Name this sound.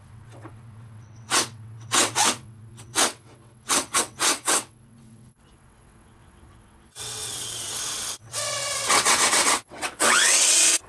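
impact driver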